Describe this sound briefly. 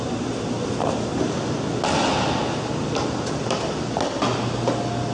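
A person's knocks and footfalls on a hard tiled hallway floor: a handful of sharp hits.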